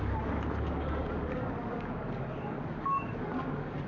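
Outdoor street ambience: a steady background hiss with indistinct voices. About three seconds in, a short, sharp beep-like tone stands out above it.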